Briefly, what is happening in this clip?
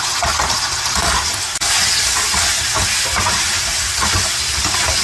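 Hot-sauce and butter glaze sizzling steadily in a frying pan as fried chicken wings are tipped in and tossed with a spatula, with frequent light knocks and scrapes of the spatula and wings against the pan.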